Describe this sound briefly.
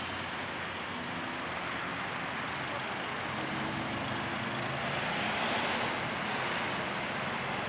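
Road traffic passing on a busy multi-lane road: a steady wash of engine and tyre noise that swells briefly as a vehicle passes close, with a single short click later on.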